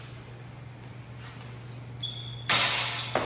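Steel training longswords meeting in a fencing exchange: a short ringing clink about two seconds in, then a loud clash with a ringing decay a little after, and another sharp knock near the end. A steady low hum runs underneath.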